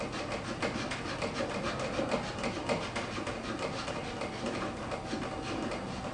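Plastic filler cap of a laser unit's water tank being twisted open by hand: a steady scratchy rubbing with many fine clicks, over a faint low hum.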